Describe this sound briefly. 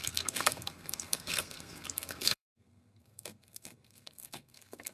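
Slime squeezed and kneaded by hand, crackling and squishing.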